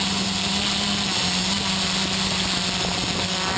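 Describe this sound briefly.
Quadcopter's electric motors and propellers heard from the camera on board: a steady buzzing hum.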